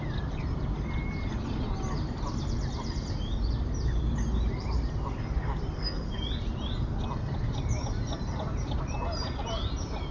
Huldenberg, Belgium - Grootbroek swamp
Grootbroek is a swamp and a pond, located in Sint-Agatha-Rode and Sint-Joris-Weert. I immediately thought that the place must be charming : all that life abounding in the swamps ! I was wrong. Indeed many birds were present on the pond, but another kind of bird was there : the plane. This place is absolutely drowned by the Zaventem takeoffs. I went there very early on the morning only for Grootbroek. I said to myself : do I leave immediately ? No, I must talk about this horror, the great nature and the carnage airport. Ornithologists have to know it, the main volatile here is the plane. Sounds on the pond : Canada geese, Mallard ducks, Kingfisher, Waterfowl, Common Moorhen, Eurasian Coot, Mute swans. On the woods : Common Chiffchaff, Common Chaffinch, Common Blackbird. There's an unknown bird, very near each time, probably a Meadow Pipit.
29 March, 06:25